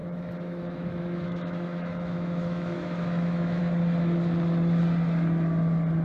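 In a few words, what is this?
outboard motor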